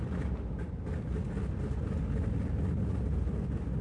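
Engines of a twin-engine airliner running steadily as it warms up, a low rumble, heard as a stereo LP recording.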